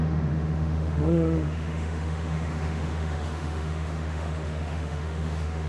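Steady low mechanical hum, like a running fan or air-conditioning unit, with one brief rising-and-falling vocal sound about one and a half seconds in.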